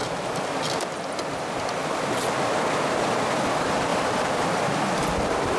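Steady rushing of flowing creek water, growing louder, with a couple of short clicks from handling a backpack.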